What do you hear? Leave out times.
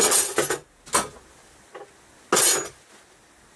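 Metal clutch plates from a Kawasaki KZ650 clutch clinking and clattering as they are handled and set down. The clinks come one by one.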